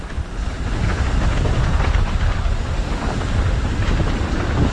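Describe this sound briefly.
Wind buffeting a helmet-mounted camera's microphone as a downhill mountain bike descends a dirt trail. Under it are low tyre rumble and rattling over rough ground.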